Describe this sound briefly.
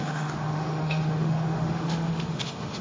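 An eyeshadow brush scratching in a pressed-powder eyeshadow pan and brushing over skin.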